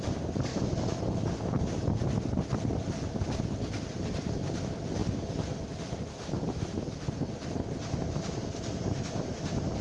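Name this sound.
steam train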